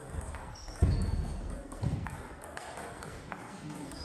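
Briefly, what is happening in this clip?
Table tennis ball clicking off bats and the table in rallies, a quick run of sharp pings between pauses.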